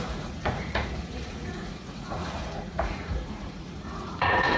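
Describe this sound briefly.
Wooden spoon stirring and scraping a tomato and onion sauce around a metal frying pan, in short strokes over a low steady sizzle.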